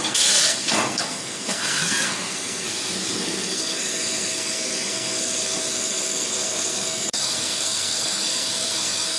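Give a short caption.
Mazak VTC CNC machining centre countersinking stainless steel plate under coolant.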